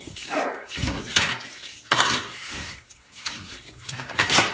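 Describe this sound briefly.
Dishes being washed by hand in a kitchen sink: cups, plates and pans clinking and clattering against each other and the sink.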